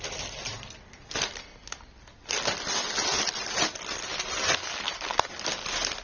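A plastic mailer bag rustling and crinkling as it is handled and pulled open. Scattered rustles at first, then a dense run of crinkling from about two seconds in.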